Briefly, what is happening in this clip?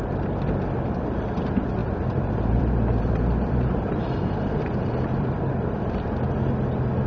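Off-road 4x4's engine running at low revs as the vehicle crawls along a dirt track, heard from on board.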